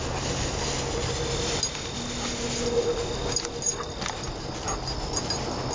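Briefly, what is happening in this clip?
A black Labrador pushing and sniffing through tall dry grass.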